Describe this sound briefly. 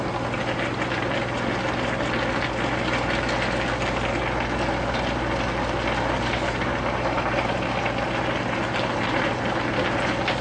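Noodles, green beans and sausage sizzling in a wok as they are turned with tongs and a spatula, with faint scrapes and clicks of the utensils over a steady low hum.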